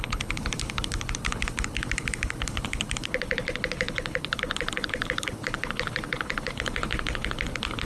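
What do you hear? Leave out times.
Continuous typing on a ZZanest Elements75XT mechanical keyboard with Gateron Oil King linear switches in an aluminium plate: a fast, steady run of keystroke clacks.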